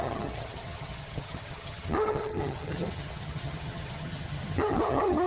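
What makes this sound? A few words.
dog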